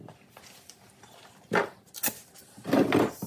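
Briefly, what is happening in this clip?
Tools and metal brake-caliper parts knocking and clattering on a workbench.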